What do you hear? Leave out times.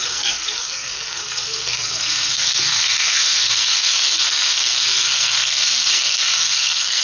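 Masala-coated fish pieces shallow-frying in hot oil on a flat iron tawa.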